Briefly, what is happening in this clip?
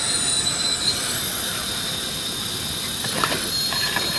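Electric hydraulic pump of a scale RC CAT excavator running with a steady high whine and hiss as its valves work the arm.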